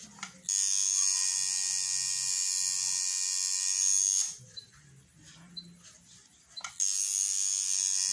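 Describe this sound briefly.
Electric tattoo machine buzzing as it inks skin, run in four passes with short pauses between.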